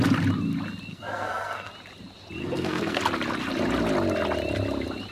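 American alligator bellowing in the breeding season, a low call with several overtones that ends about half a second in and comes again from about two and a half seconds in until near the end: the bull's loud advertising for mates.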